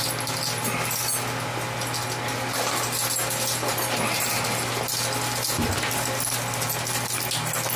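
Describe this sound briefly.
Rubber gloves being worked on over sweaty hands: scattered rubbery squeaks and rustles, over a steady low hum.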